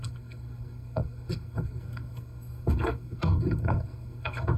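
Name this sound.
recoil starter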